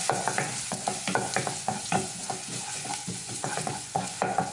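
Chopped garlic sizzling in a little hot oil in a non-stick pan, with a steady hiss, while a wooden spatula stirs it, scraping and tapping against the pan about three times a second.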